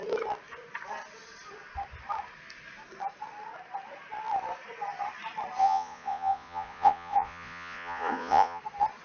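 A bird chirping in short, irregular calls, heard through a video call's compressed audio, with a few scattered clicks.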